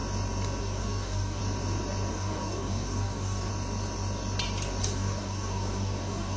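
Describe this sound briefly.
Steady low electrical hum and hiss.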